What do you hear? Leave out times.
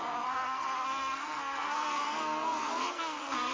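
Dirt-trial competition car's engine revving hard under load, its pitch climbing and dropping again and again through gear changes and throttle lifts.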